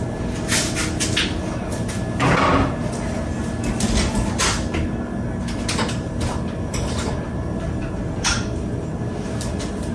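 Kitchen cupboard doors and items being handled: scattered knocks and clicks, with one louder clunk about two and a half seconds in.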